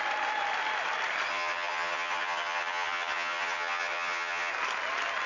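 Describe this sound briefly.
Sustained applause from a large theatre audience, dense and steady, with scattered voices calling out over it.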